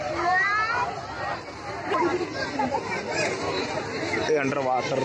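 Several people talking at once, children's voices among them: loose chatter of a group of onlookers.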